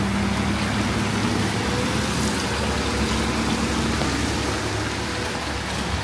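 Rainy street ambience: a steady hiss of rain and wet traffic, with a vehicle's low, steady hum through the first few seconds that then fades.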